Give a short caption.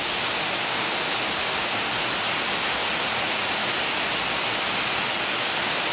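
Heavy rain falling steadily on corrugated tin roofs and trees, a dense even hiss with no separate drops standing out.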